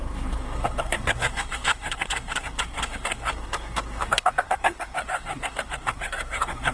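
Many birds chirping and chattering in quick, repeated short calls, with a faint low steady hum underneath.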